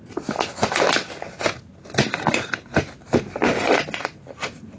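Rustling and crinkling of a small paper packet being handled and opened by hand, in short irregular bursts.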